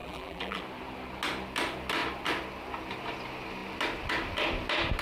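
A hand hammer striking metal at the Honda Dream 110cc engine: four sharp taps, a short pause, then five more, about three a second.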